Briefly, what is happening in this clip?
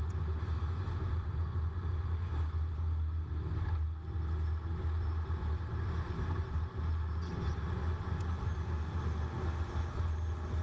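Car engine and tyre noise heard from inside the cabin while driving at a steady speed: a steady low rumble.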